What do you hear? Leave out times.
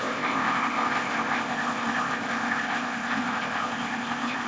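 Timesaver 960-1MW wet-type belt grinder running: a steady mechanical whir with a constant hum.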